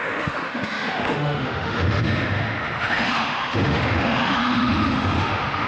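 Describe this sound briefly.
Radio-controlled monster truck motors whining up and down in pitch as the trucks accelerate and brake on a smooth concrete floor, with occasional sharp clatters as they land jumps and tip over. People talk in the background.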